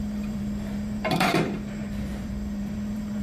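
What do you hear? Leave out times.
Steady low hum of kitchen equipment over lit gas burners.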